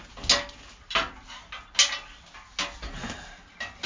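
A metal blower rack being handled while carriage bolts are fed through its holes: a string of sharp clanks and knocks about once a second, with light rattling between them.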